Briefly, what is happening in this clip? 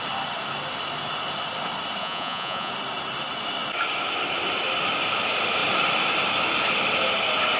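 1965 Sears pressure lantern (made by Coleman) hissing steadily as it burns.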